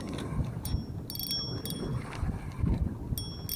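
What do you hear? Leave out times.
Wizard 4000 spinning reel's drag clicking out line in about ten short, ringing bursts as a hooked fish pulls on the bent rod.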